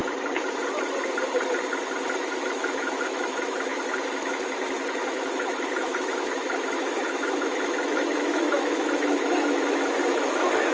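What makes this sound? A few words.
engine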